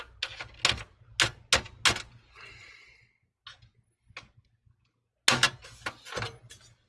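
Sharp metallic clicks and taps of a flathead screwdriver and a sheet-steel bracket against an HP Envy TE01 desktop's steel case as the bracket is pried loose. A quick run of clicks comes first, then a pause of about two seconds, then another cluster near the end.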